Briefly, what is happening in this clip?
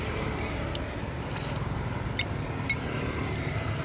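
Steady low rumble of road traffic, with scattered light clicks of a metal spoon and chopsticks against a soup bowl.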